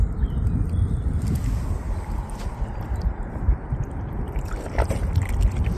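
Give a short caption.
Swans and cygnets dabbling for food in shallow water, their bills splashing and slurping at the surface in a run of small wet clicks.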